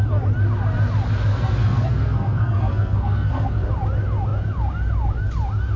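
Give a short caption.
Car engine and road noise heard from inside a car moving in slow traffic, with voices.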